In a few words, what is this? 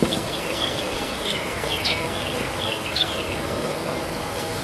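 insect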